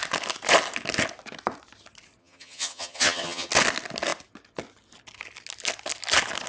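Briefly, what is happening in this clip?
Foil trading-card pack wrappers (Panini Chronicles soccer packs) being torn open and crinkled, in a run of loud crackling bursts.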